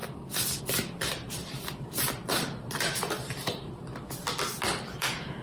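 A deck of tarot cards being shuffled hand over hand: a quiet, irregular run of short flicks and slaps as packets of cards are dropped onto one another, a few each second.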